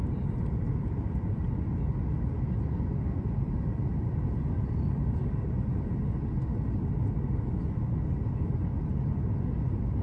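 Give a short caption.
Steady low rumble of a Boeing 737-8 MAX's cabin on final approach: the CFM LEAP-1B engines and the airflow heard from a seat over the wing, with faint thin steady tones above the rumble.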